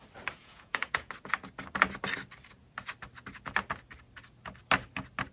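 Foam sponge brush dabbing paint onto a thin laser-cut birch wood panel in an aluminium foil pan: a quick run of faint, irregular light taps and ticks, with a short pause about two and a half seconds in.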